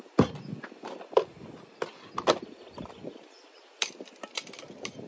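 Plastic camping kit being handled and set down on a wooden table: a string of sharp knocks and clicks, the loudest about half a second in, with a quicker cluster of clicks near the end.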